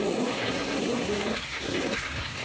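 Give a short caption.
1991 Briggs Conserver toilet flushing on a reduced 1.5 gallons per flush.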